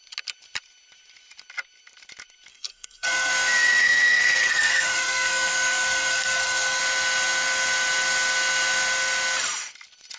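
A few light clicks of tools being handled. About a third of the way in, the vintage Coronet woodworking lathe is switched on and runs with a steady whine, with a brief higher squeal soon after it starts. It is switched off near the end.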